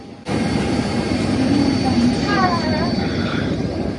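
Steady airliner cabin noise inside a Boeing 767, with a faint high steady whine over it, starting abruptly about half a second in. A voice is heard briefly in the middle.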